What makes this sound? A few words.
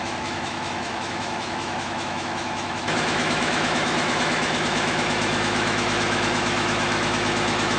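cutting torch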